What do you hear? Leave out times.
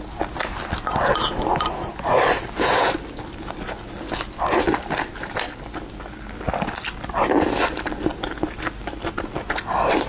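Close-miked eating sounds: chewing and mouth noises of someone eating rice and stir-fried food, with irregular sharp clicks of chopsticks against a ceramic rice bowl.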